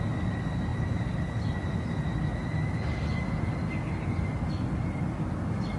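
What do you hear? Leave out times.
Train rumbling along the rails, steady in loudness, with a thin high ringing tone over the rumble that slowly rises a little in pitch and faint clicks now and then.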